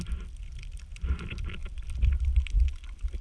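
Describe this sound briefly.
Underwater sound as picked up by a camera in a waterproof housing while swimming over a coral reef: a steady, muffled low rumble of moving water with gurgles and many short clicks.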